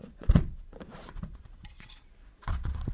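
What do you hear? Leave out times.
Cardboard being handled and worked by hand on a bench: scattered taps, knocks and scrapes.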